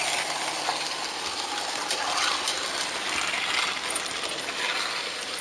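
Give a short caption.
HO scale model train running on metal track, heard from on board: a steady metallic rattle with many small clicks from the wheels on the rails.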